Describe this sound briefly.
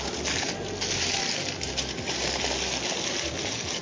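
Aluminium foil crinkling and crackling continuously as it is folded, scrunched and pressed tight by hand into a wrap.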